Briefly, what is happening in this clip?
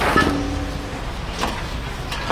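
Kitchen utensils and dishes being handled, with about eight separate knocks and clinks scattered irregularly, a few of them ringing briefly.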